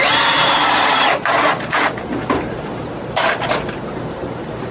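Cordless drill running for about a second and a half, driving a screw into the wooden stand with a motor whine, followed by a few sharp clicks and knocks.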